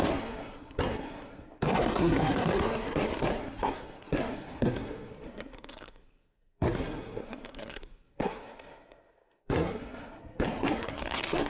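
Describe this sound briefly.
Fireworks crackling and popping in dense runs of rapid sharp cracks. Each run starts loud and trails off, with brief silences between them.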